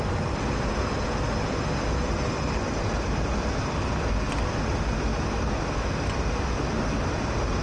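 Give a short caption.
Steady low rumble of kitchen room noise.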